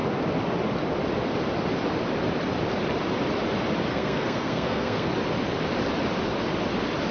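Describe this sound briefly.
Fast, shallow river riffle rushing and churning over stones, a steady, loud, unbroken rush of water picked up close to the surface.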